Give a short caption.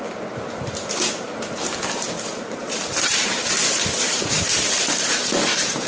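Handling noise from a shrink-wrapped cardboard product box being turned in the hands: a few knocks and plastic crinkles.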